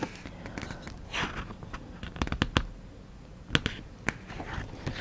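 A page of a large paper picture book being turned: a soft paper swish about one and a half seconds in, then a few faint clicks and taps as the book is handled.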